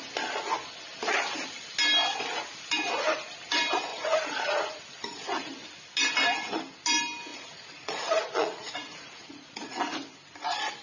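Metal ladle stirring and scraping marinated country chicken frying in masala in a metal pot: a string of uneven scrapes, with a few sharp clinks of the ladle striking the pot. The chicken is being fried to half-cooked.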